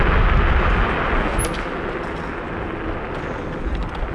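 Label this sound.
electric scooter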